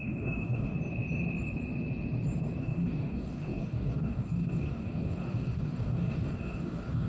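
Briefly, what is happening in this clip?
ÖBB Railjet train approaching around a curve: a steady rumble with a thin, high, steady wheel squeal from the curving track.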